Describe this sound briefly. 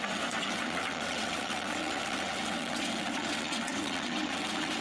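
Tractor engine running steadily under load while it drags a box scraper along a gravel road, with the blade scraping and grinding through the gravel.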